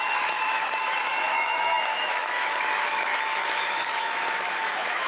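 Circus audience applauding steadily, with a few held high tones above the clapping.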